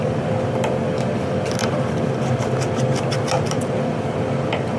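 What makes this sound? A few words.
screwdriver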